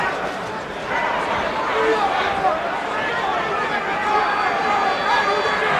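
Boxing arena crowd: many voices shouting and chattering at once, a steady mass of fans' voices.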